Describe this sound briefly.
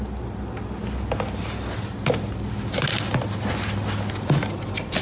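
Clicks, knocks and rustling as the clear plastic dust canister of a Dirt Devil Razor Pet bagless vacuum is handled and emptied of packed dirt and hair.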